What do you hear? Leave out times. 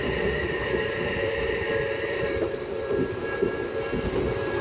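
Odakyu electric commuter train passing over a level crossing: steady rumble and wheel clatter on the rails. The crossing's warning bell rings steadily over it.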